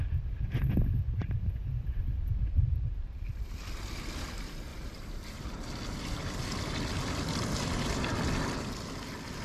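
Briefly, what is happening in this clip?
Water poured from a plastic bucket into a small plastic catch basin, splashing and gurgling down into the drain pipe.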